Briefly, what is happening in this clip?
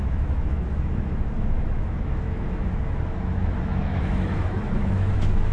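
Volvo Caio Procity city bus running along the road.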